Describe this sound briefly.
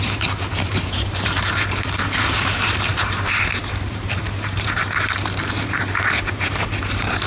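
Folded paper origami units rustling and crinkling faintly in the hands as they are fitted together, in short intermittent bursts with a few sharp clicks.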